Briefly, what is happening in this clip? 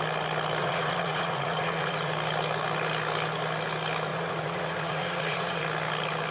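Tracked combine harvester running steadily as it harvests, a continuous engine hum with a constant low tone under the noise of the machinery.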